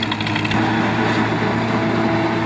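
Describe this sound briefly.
Tractor diesel engine running hard while driving a PTO-powered maize silage harvester that cuts and chops the crop and blows it into a trailer. A steady engine drone with a chopper rush.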